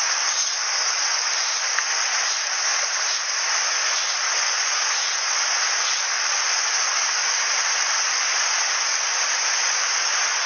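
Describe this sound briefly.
Shallow mountain headwater stream flowing over rocks and small cascades: a steady, even rush of water.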